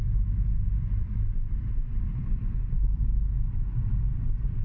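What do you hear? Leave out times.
Car engine and road noise heard from inside the cabin while driving at speed, a steady low rumble.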